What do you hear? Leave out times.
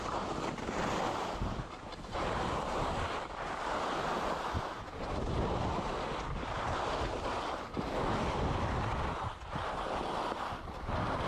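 Skis carving down a groomed piste.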